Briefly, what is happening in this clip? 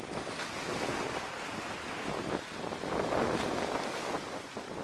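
Rough sea: waves slapping and splashing while wind buffets the microphone, a continuous rushing noise that swells and eases several times.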